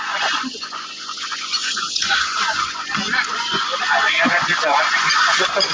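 A herd of wildebeest calling all at once: many short, overlapping grunting calls, growing denser about one and a half seconds in.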